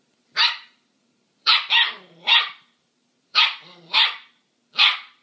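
Puppies barking in play: six sharp, high barks about a second apart, starting about half a second in, a couple of them trailing into a short low growl.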